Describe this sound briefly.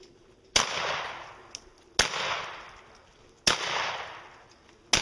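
Six shotgun shots fired one after another at steel targets.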